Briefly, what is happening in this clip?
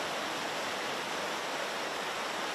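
Ocean surf breaking and foaming over a shore of rounded black pebbles.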